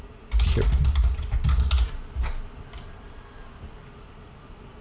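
Typing on a computer keyboard: a quick run of keystrokes that stops about three seconds in.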